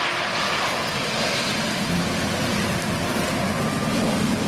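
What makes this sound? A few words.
jet airliner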